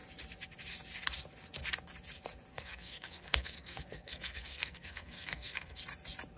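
Hand scrubbing on a Schrade LB-5 folding knife's brass bolster and handle to clean off dirt: a steady run of short scratchy strokes, several a second.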